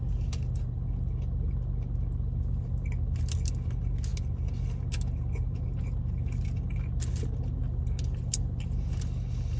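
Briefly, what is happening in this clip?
A person biting into and chewing a McDonald's chicken sandwich, with small scattered clicks and crunches, over a steady low hum.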